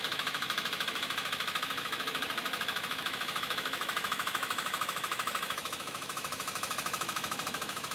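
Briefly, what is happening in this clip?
Motocultor (two-wheel walking tractor) engine running steadily while pulling a loaded trailer, a fast even chugging.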